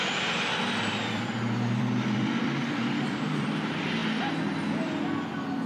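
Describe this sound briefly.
A large vehicle going by.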